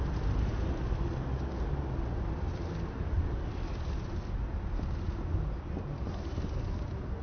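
Steady low rumble of city street noise, traffic and wind on the microphone, with no single event standing out.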